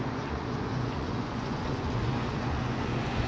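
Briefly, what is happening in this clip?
Road traffic on a multi-lane street.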